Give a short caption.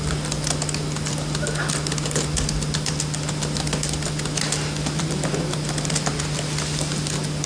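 Typing on a laptop keyboard: irregular, soft key clicks over a steady low hum.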